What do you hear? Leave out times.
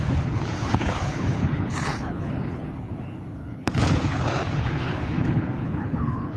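Aerial firework shells bursting overhead.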